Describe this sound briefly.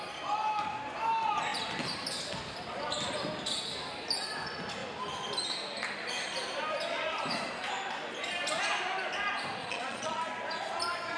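Indistinct voices of spectators and players filling a large gym during a basketball game, with the ball dribbled and bouncing on the hardwood court.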